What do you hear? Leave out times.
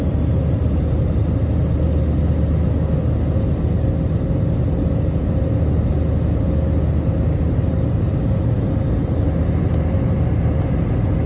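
Jet airliner's turbofan engines heard from inside the cabin over the wing while climbing out.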